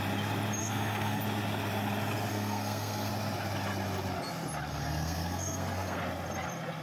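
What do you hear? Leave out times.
Caterpillar D6R XL bulldozer's diesel engine working under load as the dozer pushes soil with its blade.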